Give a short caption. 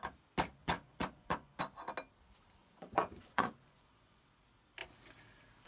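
Hammer blows on a metal drift held in the bearing bore of a 1960s Black & Decker bench grinder's cast-metal end cover, knocking the part in the bore out.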